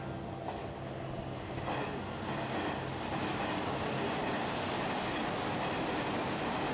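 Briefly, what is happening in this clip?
Hanshin Railway limited express electric train running through the station without stopping.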